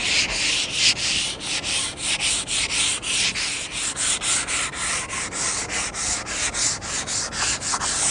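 Sandpaper rubbed by hand along a teak cap rail: quick, even back-and-forth sanding strokes with a dry hiss.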